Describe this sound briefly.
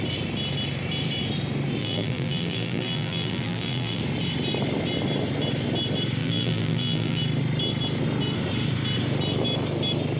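Small motorcycle engines running steadily at cruising speed, heard from a moving motorcycle with wind and road noise.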